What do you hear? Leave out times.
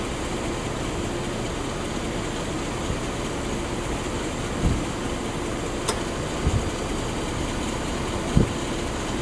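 Steady hum of a car engine idling, with a dozen or so irregular, short low thumps through it.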